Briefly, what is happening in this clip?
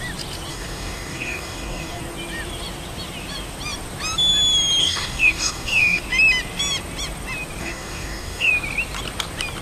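Birds calling outdoors.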